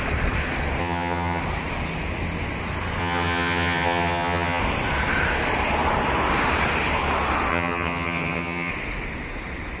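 Wind buffeting the microphone outdoors: a steady low rumble with a rushing hiss.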